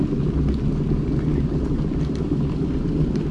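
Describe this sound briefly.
Electric kettle heating close to the boil, a steady low rumble.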